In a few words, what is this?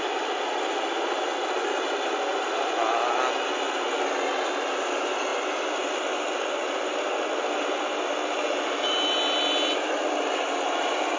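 tractor engine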